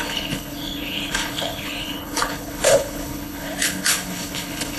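A CD being handled and clicked onto the spindle of a wall-mounted CD player: light handling noises, one sharp click a little after halfway, then two lighter clicks about a second later.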